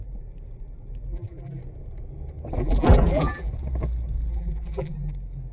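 Low rumble of a car heard from inside its cabin. About halfway through comes a loud crash lasting about a second, crunching and rattling, as the car hits something. A few sharp clicks follow.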